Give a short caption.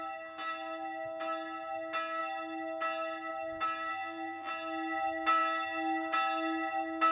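Church bells ringing.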